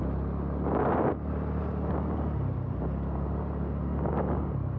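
Motor scooter's small engine running steadily at riding speed, with wind noise on the microphone. A brief louder gust about a second in.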